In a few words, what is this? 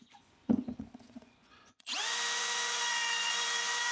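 router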